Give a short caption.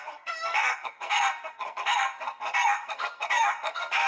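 Chickens clucking in a rapid, continuous series of short calls.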